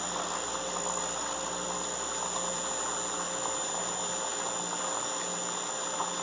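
Steady mechanical background hum with a low tone that pulses on and off at a regular rate of a little under two a second.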